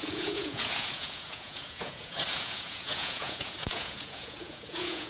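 A pigeon cooing twice, over a few scratchy strokes of a blade cutting into a litchi branch, with one sharp click about three and a half seconds in.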